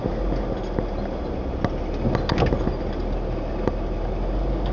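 Jeep CJ-8 Scrambler driving slowly on a dirt track: a steady low engine rumble, with scattered sharp clicks and knocks.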